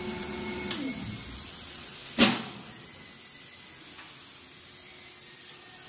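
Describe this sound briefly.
Automatic loading machinery of a CNC router panel line: a motor runs with a steady hum and tone.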